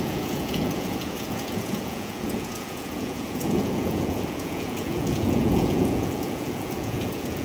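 Steady rain falling on a wet paved patio, with a low rumble swelling twice in the middle.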